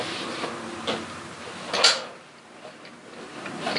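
Metal pole of a bedside laptop table being twisted down into its base tube: a grinding scrape of metal on metal with several knocks, the loudest about two seconds in, then a quieter stretch.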